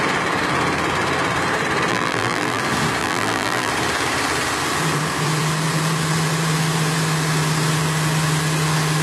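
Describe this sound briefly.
Heavy diesel engine of quarry machinery running steadily with a low drone.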